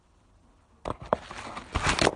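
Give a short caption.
Handling noise on a phone's microphone.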